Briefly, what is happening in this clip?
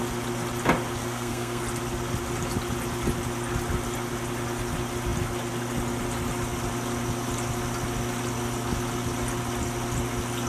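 Stock K40 laser exhaust fan running steadily, a hum with a rush of air blowing through a duct into a vane anemometer.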